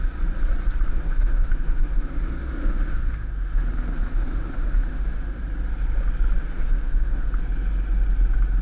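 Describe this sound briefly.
Dirt bike engine running at low speed on a rough trail, with heavy wind rumble on the microphone.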